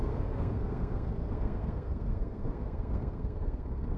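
Motorcycle rolling slowly at low speed with its engine running, heard under a steady low rumble of wind on the rider's microphone.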